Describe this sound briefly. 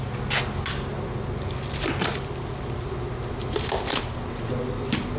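Medical instruments and plastic wrappers being handled on a tray: about eight short, light clicks and rustles over a steady low hum.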